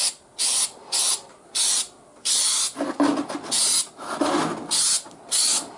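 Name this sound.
die grinder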